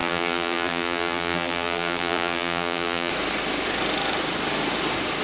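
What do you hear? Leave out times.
Wood lathe running while a hand chisel cuts into the spinning wooden blank: a steady scraping hiss that swells with each of several cuts.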